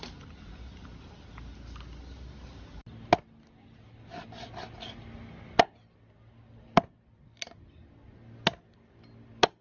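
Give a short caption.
Meat cleaver chopping a raw oxtail into rounds on a wooden chopping block.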